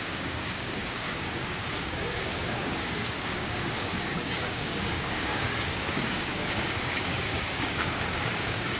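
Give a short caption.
Several butterfly swimmers splashing through the water of an indoor pool, a steady wash of echoing splash noise that grows a little louder as the heat goes on.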